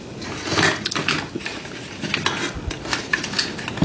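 Hard plastic parts of a Weaponizer Bumblebee action figure clicking and knocking against each other as they are handled and pushed into place during a transformation, in about a dozen short, irregular clicks.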